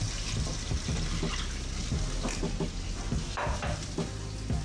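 A spoon stirring mutton pieces through a thin yogurt-and-water gravy in a pan, with irregular soft scrapes and knocks against the pan over a light sizzle. One louder scrape comes about three and a half seconds in.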